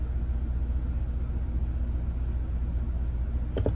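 Steady low hum of room background noise, with two quick clicks close together near the end.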